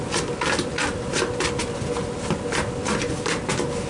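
A deck of tarot cards being shuffled by hand: a run of irregular soft slaps and clicks as the cards are worked through.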